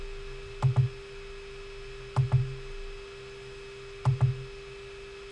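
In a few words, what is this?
computer mouse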